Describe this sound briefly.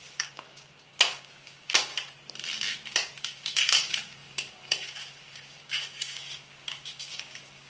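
Foil wrapper of a chicken stock cube being crinkled and peeled open by hand.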